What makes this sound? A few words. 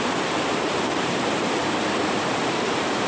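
waterfall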